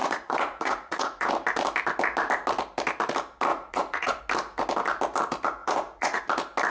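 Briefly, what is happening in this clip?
Hands clapping.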